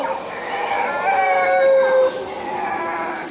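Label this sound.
howler monkey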